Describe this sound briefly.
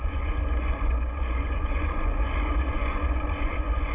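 Wind buffeting the microphone of a bicycle-mounted action camera while riding, a heavy, fluctuating low rumble over road noise, with a few faint clicks.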